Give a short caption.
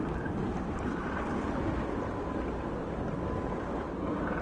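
Steady low rumble of ship machinery, with wind buffeting the microphone and a faint steady whine.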